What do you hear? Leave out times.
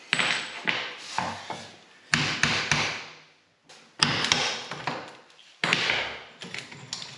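Wall tiles being broken out with hammer blows.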